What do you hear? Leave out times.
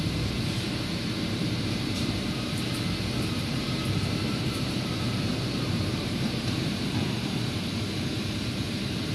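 Steady mechanical drone of a running plastic injection moulding machine with its gantry take-out robot, with faint steady tones and scattered light clicks.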